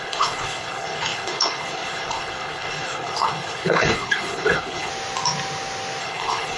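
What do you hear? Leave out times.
Computer mouse buttons clicking now and then, faint and sharp.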